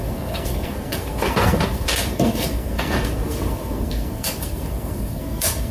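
A few scattered sharp knocks and clicks, the loudest about one and a half seconds in, over a low steady rumble.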